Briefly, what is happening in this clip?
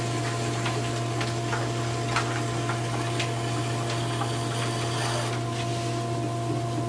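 Electric potter's wheel running with a steady hum while a leather-hard clay mug spins in a Giffin Grip. Scattered light ticks and scrapes come from the trimming tool working the clay.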